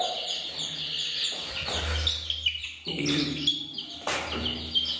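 Young chicks, about three weeks old, peeping continuously in quick high-pitched notes. The peeps come with the rustling and bumping of one chick being grabbed and held close, including a sharp knock a little past four seconds in.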